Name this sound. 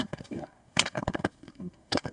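wire cutters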